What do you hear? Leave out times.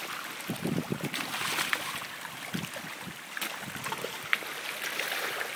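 Water splashing and lapping, with scattered small sharp splashes from fish churning at the surface, and gusts of wind on the microphone.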